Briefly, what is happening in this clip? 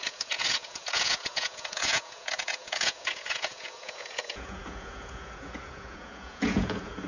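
A cordless drill-driver backs the screws out of a TCL LED TV's plastic back cover, with rapid clicking and rattling of screws and plastic. Scattered clicks and knocks come first.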